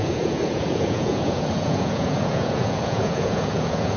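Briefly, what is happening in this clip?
Cascade pouring into a rock pool.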